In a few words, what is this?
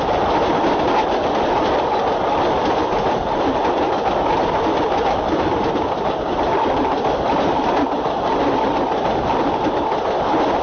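passenger train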